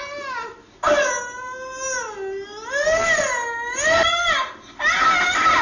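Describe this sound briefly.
A child wailing and sobbing.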